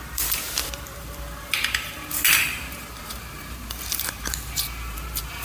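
Small sharp clicks and crackles as a clear blue squishy toy is pressed and squeezed between the fingers, the loudest about half a second, one and three-quarter seconds and two and a half seconds in.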